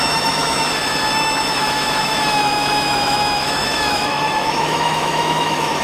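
Electric meat grinder running under load, mincing chunks of wild boar meat: a steady high motor whine with a low hum beneath, its pitch dipping and rising only slightly.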